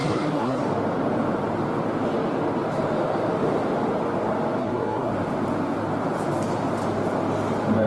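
Steady rushing background noise, even in level and without rise or fall, like a fan or air cooler running.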